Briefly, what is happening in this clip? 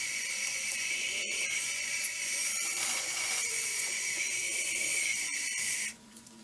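Milling machine spindle running with a steady high-pitched whine while an end mill faces the sawn face of an aluminium part.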